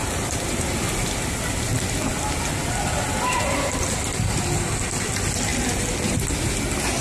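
Sliced meat and onion rings sizzling on a hot grill pan, a steady crackling hiss with a few light clicks.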